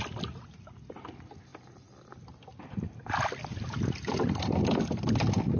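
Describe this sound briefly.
Water sloshing and splashing around a person wading in shallow water while handling a fishing net.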